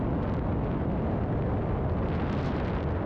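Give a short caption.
Rushing airflow buffets the camera's microphone on a hang glider in flight.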